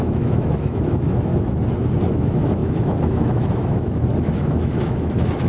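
Steady wind buffeting the microphone over the low, even running of a diesel locomotive crossing a railway bridge, heard from its open outside deck.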